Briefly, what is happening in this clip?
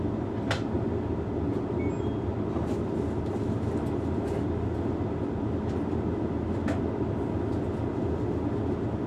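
Hoover Link X Care HLX C10DRGR condenser tumble dryer running a Rapid 45 drying cycle: a steady rumble of the turning drum and fan, with occasional sharp clicks.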